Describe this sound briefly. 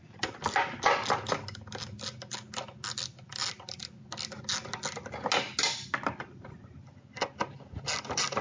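Socket ratchet with an extension clicking in repeated bursts of strokes as a 10 mm bolt is unscrewed from under a lawn mower deck.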